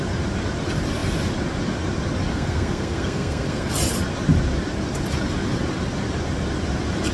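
Heavy rain making a steady low rumble, with a short slurp of instant noodles about three and a half seconds in.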